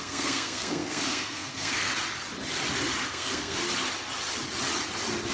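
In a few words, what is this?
scrub brush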